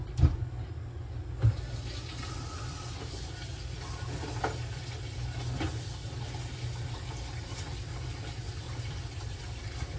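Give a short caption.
Veterinary inhalation and oxygen cage equipment running: a nebulizer and oxygen flow making a steady low rush with a faint hiss.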